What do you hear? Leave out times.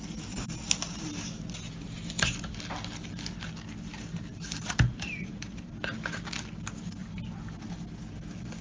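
Black adhesive masking tape being slowly peeled off a painted, V-carved sign, giving irregular crackles and short tearing sounds over a low steady hum.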